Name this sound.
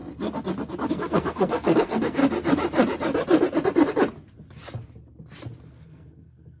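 file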